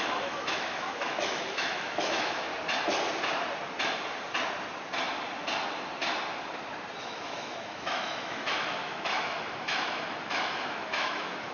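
Hammer blows on metal, repeated steadily at a little under two strikes a second, each with a short ringing tail. There is a pause of about a second and a half a little past halfway before the strikes resume.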